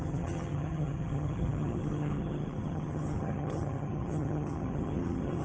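Motor vehicle engine idling, a steady low rumble with no change in pitch.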